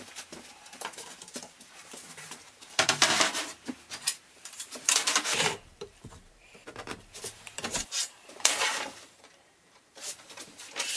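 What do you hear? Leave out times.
Wood-handling sounds: short knocks, scrapes and rubbing as plywood sheets and tools are moved about.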